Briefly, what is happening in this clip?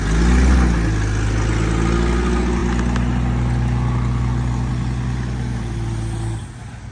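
1996 Jeep Cherokee XJ engine revving.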